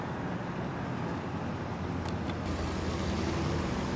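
Outdoor street noise with a motor vehicle's low engine rumble, growing louder in the second half.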